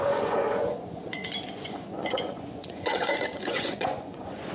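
Metal screw bands being twisted finger tight onto glass mason jars, scraping and clinking on the jar threads in a few short rounds about a second apart.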